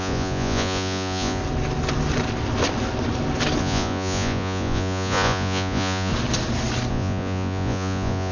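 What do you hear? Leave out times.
Steady hum of sandwich-shop equipment with a few scattered knocks and clicks from handling things at the counter.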